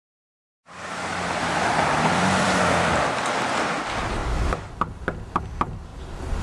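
A car driving past with road noise, swelling and then fading, followed by five quick knocks on a wooden front door, about four a second.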